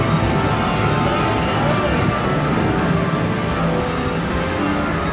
takasaki, store, entrance area
entrance area of a big store for clothings, game and fishing supply. here sounds of several machines for kids to win manga cards and other puppet stuff.
international city scapes - social ambiences and topographic field recordings
22 July 2010, 14:26